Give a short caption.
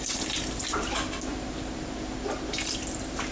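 Apple cider vinegar poured from a bottle, splashing into a steel bowl of water holding chicken feet, in two short spells.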